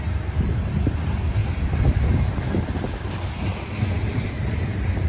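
Covered hopper cars of a freight train rolling past: a steady, loud low rumble of steel wheels on rail, with irregular clacks as the wheels cross rail joints.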